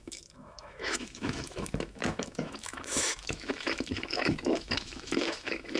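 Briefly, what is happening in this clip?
Close-miked chewing and biting of grilled chicken drumstick meat dipped in a creamy white sauce, with a few short pauses between mouthfuls.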